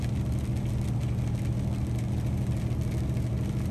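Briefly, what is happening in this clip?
Peterbilt 579 semi-truck engine running steadily while driving, a constant low drone with an even hiss over it.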